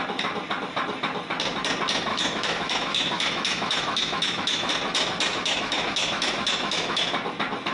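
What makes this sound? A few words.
hammer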